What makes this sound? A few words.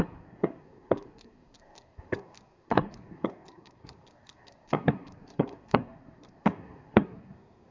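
fireworks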